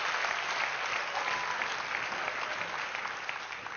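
Audience applauding, a dense patter of many hands clapping that fades away toward the end.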